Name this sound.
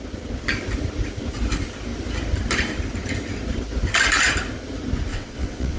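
cutlery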